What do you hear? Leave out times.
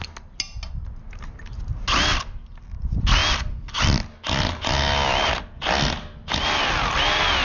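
Cordless drill boring holes for cable cleats into a pebbledash-rendered wall.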